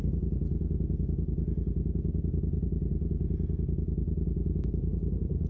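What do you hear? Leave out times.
Polaris RZR side-by-side engine running at a steady low-speed drone while the machine drives along the trail.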